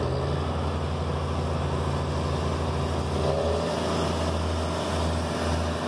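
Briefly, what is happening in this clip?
Diesel engine of a tracked tractor running steadily under load, driving a grain cart's unloading auger as corn goes into a semi's grain trailer: a low, even drone with a faint higher whine.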